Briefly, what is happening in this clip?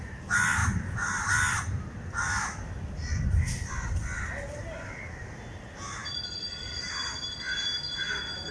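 Crows cawing, harsh calls in clusters of two or three.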